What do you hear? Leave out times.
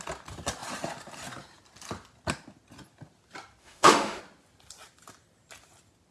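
A trading-card mega box being opened.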